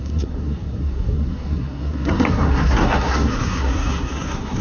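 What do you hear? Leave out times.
Steady low hum inside a moving gondola-lift cabin riding its cable.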